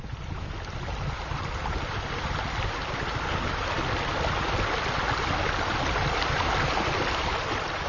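Rushing, splashing water from pool bubbler jets, growing steadily louder and cutting off abruptly near the end.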